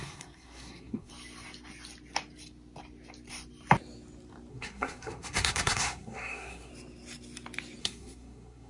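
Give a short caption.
Objects being handled by hand.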